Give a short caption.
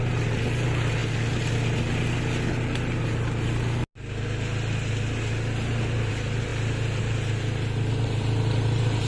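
Quad bike (ATV) engine running steadily under way, a loud, even low drone.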